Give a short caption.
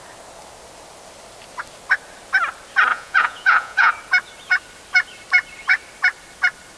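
Gould's wild turkeys calling.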